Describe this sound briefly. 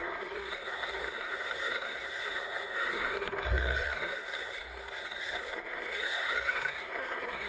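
Muffled underwater sound picked up through a camera's waterproof housing as it hangs on a line in lake water.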